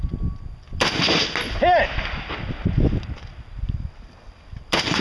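Two rifle shots from an AR-style semi-automatic rifle, about four seconds apart. Each is followed roughly a second later by a short metallic ring from the distant steel target being hit.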